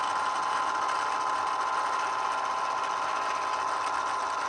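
Hy-Gain CD-4511 antenna rotator's electric motor and gear drive running, turning the antenna with a steady whine.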